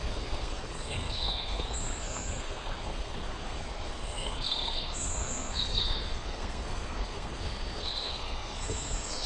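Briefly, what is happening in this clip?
Songbirds chirping and calling, with short high notes scattered all through, over a steady background hiss.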